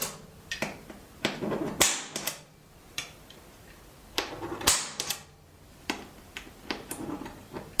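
A hand-held punch pressed through the anchor nest's bolt holes, snapping down onto aluminium diamond plate to mark the hole positions. There are four sharp snaps, about two to three seconds apart, with lighter clicks and scraping between them as the punch is moved from hole to hole.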